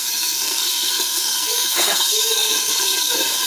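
Fish frying in oil in a pan under a glass lid: a steady sizzling hiss, with a light click about two seconds in.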